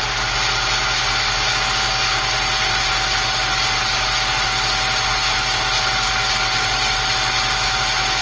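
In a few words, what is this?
background hum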